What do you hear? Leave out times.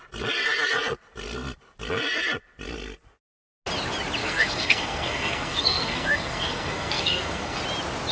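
A horse whinnies: one long call.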